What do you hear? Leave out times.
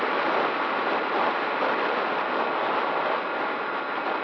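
Steady rush of air over the onboard camera of a model aircraft in flight, with a faint steady whine running underneath.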